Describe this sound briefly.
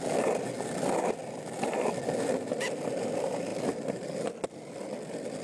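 Old Variflex skateboard on soft longboard wheels rolling over asphalt: a steady rolling rumble.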